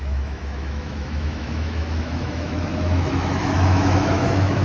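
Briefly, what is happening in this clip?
Engine noise from a motor vehicle close by.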